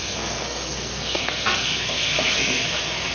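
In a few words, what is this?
stirring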